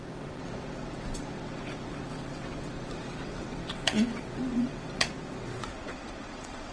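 A person gives two short hummed 'mm' sounds a little after three and a half seconds in while chewing a mouthful of savory crepe. Under them runs a steady low hum that stops about five and a half seconds in, with a few light clicks.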